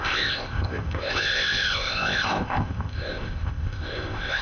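Fishing reel working against a hooked jack crevalle on a light rod: its drag gives line with a mechanical whine whose pitch rises and falls in a few sweeps as the fish runs.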